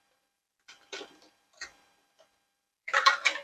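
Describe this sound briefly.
Metal canning lids and utensils clinking at a small pot of hot water on the stove.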